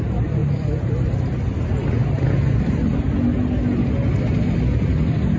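Steady low engine drone of a motor running, gradually getting louder toward the end.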